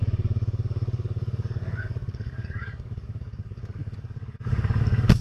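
Motorcycle engine running steadily nearby, a low pulsing hum, with a single sharp snap near the end.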